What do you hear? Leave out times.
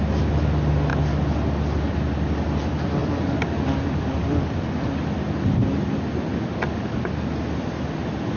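Steady high-pitched trilling of insects, over the faint low drone of a light plane's engine throttled back on its landing approach. Several sharp clicks are scattered through it.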